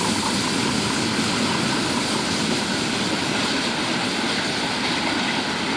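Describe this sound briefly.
A freight train of open-top gondola wagons rolling past at speed, a steady loud rumble with the wheels clattering over the rail joints.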